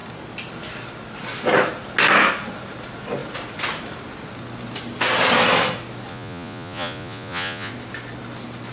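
Carving tools and a knife being handled at a table: several knocks and clatters of metal on a wooden cutting board, the loudest about two seconds in, and a short scraping rustle around five seconds in.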